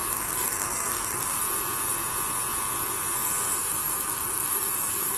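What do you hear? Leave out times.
Benchtop ultrasonic cleaner running.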